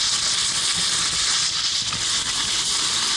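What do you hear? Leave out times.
Steady, loud rushing hiss of a snowboard sliding and carving over groomed snow, mixed with wind rushing over the action camera's microphone as the rider descends at speed.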